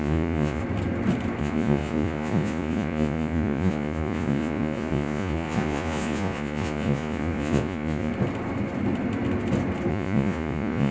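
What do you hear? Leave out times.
Passenger train running, heard from inside the carriage: a steady rumble of wheels on track.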